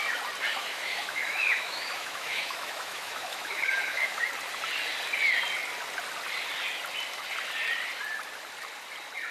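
Forest creek ambience: a small stream's running water, with scattered short, high chirps throughout. The sound fades out near the end.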